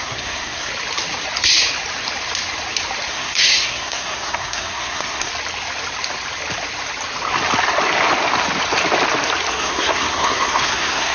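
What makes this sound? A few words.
running water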